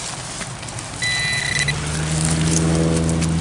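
Metal-detecting pinpointer giving a short, high, steady beep twice, about a second in and again at the end, as it is worked in the dug soil. Under it, a low steady engine hum fades in and grows louder from about a second in.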